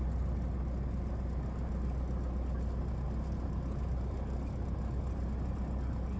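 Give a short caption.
Cessna 172's engine and propeller idling steadily, heard from inside the cabin as an even low drone, with a few brief snatches of radio speech over it.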